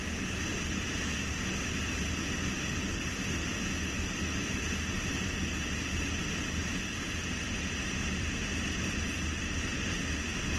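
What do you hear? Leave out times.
Steady rush of wind and road noise from a car driving at speed, unchanging throughout.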